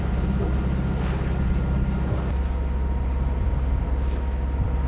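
A sailboat's engine running steadily as the boat motors along, with water and wind rushing past; the low hum shifts about halfway through.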